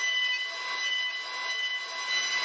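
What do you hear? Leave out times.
The spindle of a home-built CNC router spinning a 1/2-inch ball-nose bit at about 20,000 RPM, making roughing cuts into a Douglas fir blank that turns on a rotary axis.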